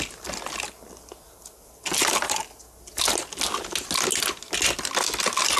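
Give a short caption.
Fidget toys being handled: irregular crinkling, rustling and clicking of plastic in short clusters with brief pauses.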